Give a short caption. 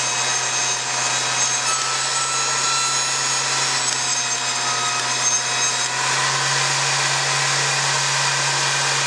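Table saw running and cutting through an end-grain zebrawood panel, its whine dipping and recovering as the wood is fed into the blade.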